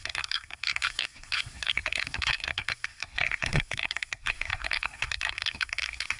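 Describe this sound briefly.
Skis sliding and scraping over snow, heard close up through a body-worn action camera: a dense, irregular crackle of sharp clicks.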